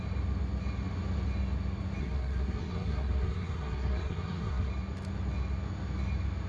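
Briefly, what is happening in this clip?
Two CSX diesel freight locomotives approaching and drawing level, their engines' low drone growing louder as they near.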